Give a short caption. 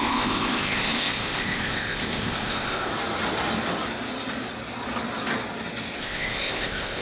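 HO-scale Auto World Thunderjet slot cars racing, their small pancake motors whirring and their pickups and tyres hissing along the plastic track.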